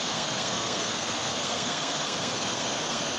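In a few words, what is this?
floodwater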